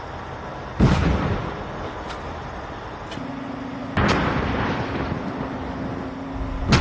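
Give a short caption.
Landmines detonating under the KMMCS mechanical mine clearance machine.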